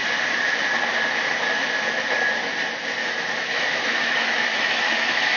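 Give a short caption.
Train running at high speed with a VR Sr2 electric locomotive coupled on.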